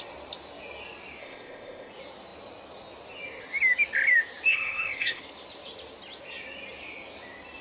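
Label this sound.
bird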